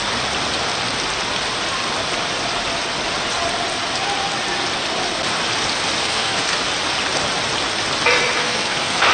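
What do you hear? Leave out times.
Hailstorm: hailstones and rain pelting the ground in a dense, steady patter of small impacts.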